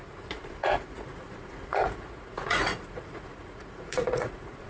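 A few light clicks and taps, four in all spread over several seconds, from hands handling the parts of a disassembled laptop: the display hinge, frame and cables on the bench.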